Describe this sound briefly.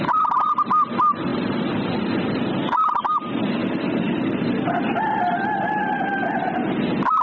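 Zebra doves cooing.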